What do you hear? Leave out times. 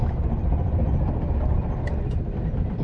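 Boat engine running with a steady low rumble, and a few faint clicks.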